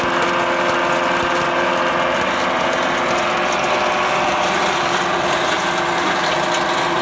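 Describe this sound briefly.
Electric hammer mill running while crushed quartz ore is poured into its hopper: a loud, steady mechanical clatter as the rock is pulverized against its screen.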